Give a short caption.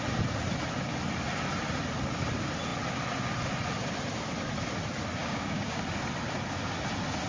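New Holland combine harvester's diesel engine running steadily as the machine drives along the road.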